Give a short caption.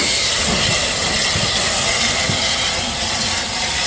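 Maunsell S15 class 4-6-0 steam locomotive, first standing and hissing loudly as steam escapes from its cylinder drain cocks.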